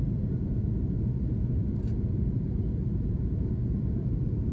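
Jet airliner rolling down the runway, heard from inside the cabin: a steady low rumble of engines and wheels. A faint click sounds about two seconds in.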